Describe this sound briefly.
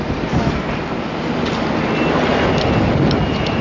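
Wind buffeting the microphone high up a sailboat's mast, a steady gusty rumble.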